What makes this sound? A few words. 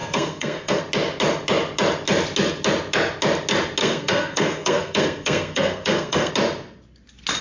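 impact wrench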